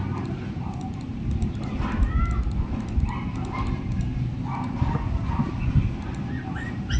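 A dog whining in short whimpers that rise and fall, over a steady low rumble.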